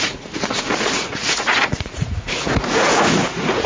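Handling noise of a phone being set down and settled on a bed: rustling of fabric and bedding, with one sharp knock a little under three seconds in, the loudest sound.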